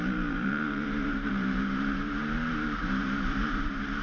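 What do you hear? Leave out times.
KTM EXC 350 four-stroke single-cylinder dirt bike engine at race throttle, heard from on board.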